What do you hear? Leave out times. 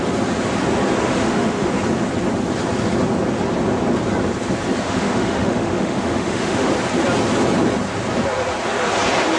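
Small waves breaking and washing up a sandy beach, with wind buffeting the microphone.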